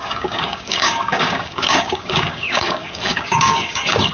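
Hand swishing cut green beans and potato strips in water in a stainless steel bowl, splashing and sloshing with irregular clinks against the metal, loudest about two seconds in.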